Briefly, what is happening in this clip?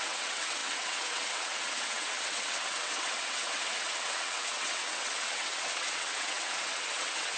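Rain falling together with a small stream running over rocks: a steady, even hiss of water with no separate drops or knocks standing out.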